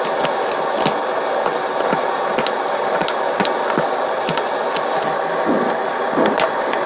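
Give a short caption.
A chisel and a utility knife paring and cutting the edge of a wooden disc, giving irregular sharp clicks and snaps. Under them runs a steady mechanical hum.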